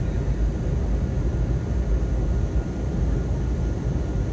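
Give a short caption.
Steady drone of an airplane cabin in flight, engine and air noise with a low rumble and faint steady hums, unchanging throughout.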